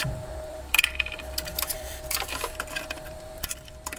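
Scattered light clicks and taps of a screwdriver and aluminium enclosure panels being handled, over a faint steady hum.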